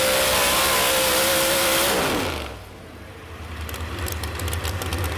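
Modified 4x4 pulling truck's supercharged V8 running flat out under load as it drags the weight sled. About two seconds in, the throttle is lifted and the engine note falls away at the end of the pull. It settles into a rough idle with rapid crackles.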